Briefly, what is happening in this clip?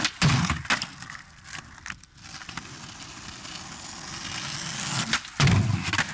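Skateboard wheels rolling on rough asphalt, the rolling noise swelling and fading several times, broken by sharp clacks and thuds of the board popping and landing.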